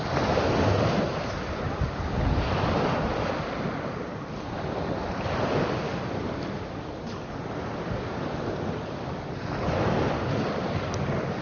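Small sea waves breaking and washing up onto a pebble beach, surging every few seconds, with the biggest wash near the end.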